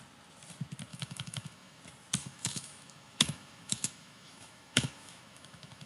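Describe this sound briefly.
Typing on a computer keyboard: faint, irregular key clicks.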